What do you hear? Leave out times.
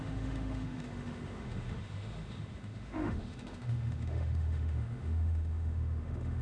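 Boat's outboard motor running, its pitch rising and falling as the throttle is worked while pulling away from the ramp.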